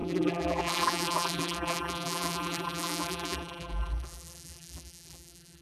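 Zurn commercial toilet flushing: a loud rush of water that grows stronger about half a second in, holds for a few seconds, then fades away over the last couple of seconds.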